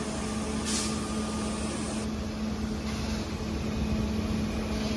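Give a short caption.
Railway yard sounds: a steady low hum of an idling locomotive.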